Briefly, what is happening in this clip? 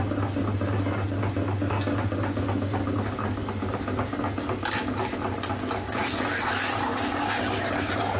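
Motor-driven meat grinder running with a loud steady hum while its auger crushes whole eggs and forces the wet mash through the plate.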